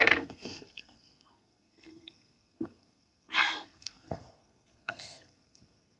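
A short laugh dies away, then two sharp, breathy puffs about a second and a half apart, with a few faint clicks from mouths and mugs, between sips of water.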